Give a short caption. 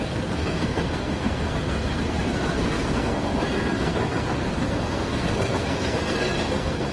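A long CSX coal train of hopper cars rolling past, a steady heavy rumble with the clickety-clack of wheels over rail joints.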